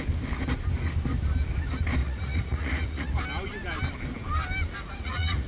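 Geese honking as they fly over, a string of short calls that come thicker in the second half, with wind rumbling on the microphone.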